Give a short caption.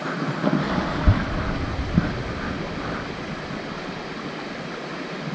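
Steady rush of a creek running over stones, broken several times by rocks being lifted out of a dig hole and tossed onto the stony bank.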